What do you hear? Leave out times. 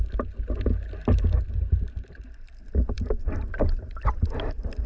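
Water splashing and sloshing close to the microphone, with deep rumbling buffets and many short sharp splashes.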